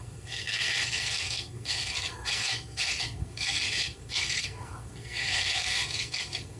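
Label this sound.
straight razor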